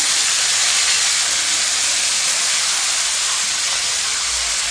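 Pieces of salted hilsa fish sizzling steadily in hot oil in an iron kadai.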